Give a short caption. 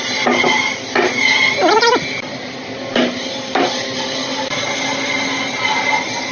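Wooden boards handled on a wooden workbench: sharp knocks and clatter as pieces are set down and fitted together.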